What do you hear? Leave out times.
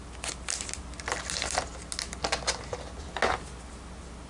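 Clear plastic blister tray crinkling and clicking as it is handled.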